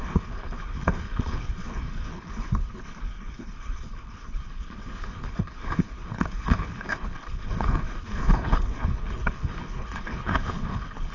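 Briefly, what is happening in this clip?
Knocks, bumps and rustling of handling gear inside a small boat.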